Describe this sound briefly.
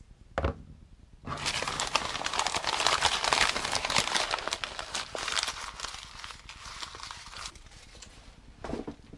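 Marker pen scratching across paper in short strokes as letters are written.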